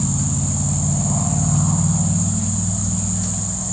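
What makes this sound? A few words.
insects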